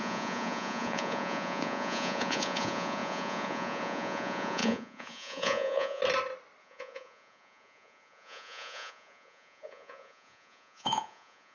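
Sugar poured into a glass bowl of sliced apples over a steady hum, with scattered light ticks. About five seconds in, a sharp clunk and a few knocks as a Philips air fryer's basket is pulled open, then quiet apart from one light clink near the end.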